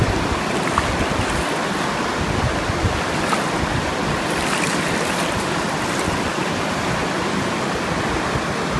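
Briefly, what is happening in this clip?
Steady flowing noise of river water.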